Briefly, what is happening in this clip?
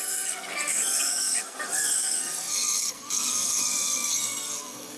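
Stick-welding arc crackling and frying as a weld bead is laid along a worn steel excavator bucket pin to build up its surface and restore its size.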